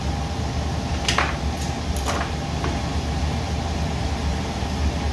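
Onion and garlic sautéing in a frying pan on an electric stove: a steady sizzle over a low hum, with a few sharp crackles about one and a half to two and a half seconds in.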